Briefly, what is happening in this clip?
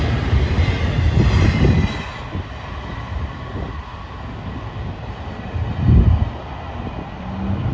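A freight train of container flatcars rolls past close by. Heavy wheel rumble and clatter.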